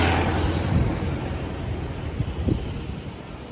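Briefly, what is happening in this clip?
Road traffic going past: the noise of vehicles swells and fades.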